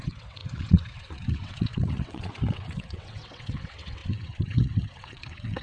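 Water from a diesel pump set gurgling and gushing through a lay-flat plastic discharge hose, coming in uneven surges.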